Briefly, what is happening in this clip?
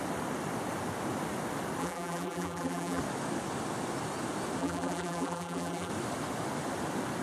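A shallow, fast-flowing river rushing over rocks and boulders: a steady rush of water.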